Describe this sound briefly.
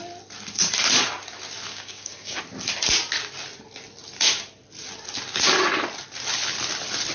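Shiny plastic gift wrapping crinkling and rustling irregularly as it is pulled open and off a boxed toy by hand, with louder crackles now and then.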